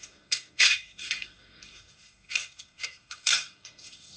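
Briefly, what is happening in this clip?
Plastic rubbing and clicking from a car's third brake light being pried apart, its clear housing unclipping from the red lens: some scraping.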